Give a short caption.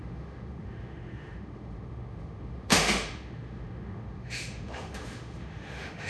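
A traditional recurve bow shot.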